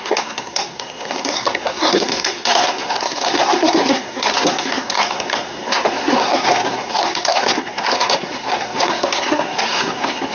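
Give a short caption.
A thin wire being pushed and worked back and forth inside a coffee maker's clogged metal water tube: a continuous, rapid scratching and rubbing with many small clicks, as rust is scraped loose from the blockage.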